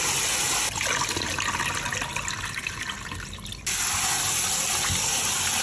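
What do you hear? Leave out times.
Water running steadily from a tap, in several stretches that break off suddenly.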